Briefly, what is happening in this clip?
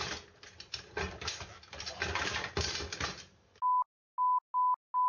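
Plastic parts of a washing machine door scraping and knocking as the door handle and inner glass are worked back into place by hand.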